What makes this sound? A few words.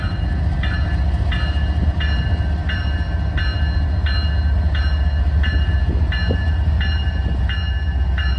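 freight train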